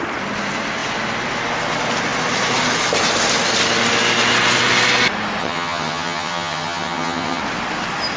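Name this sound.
ambient noise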